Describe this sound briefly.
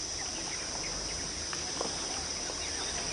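Insects droning steadily at one high pitch in the surrounding forest, with a few faint scattered clicks.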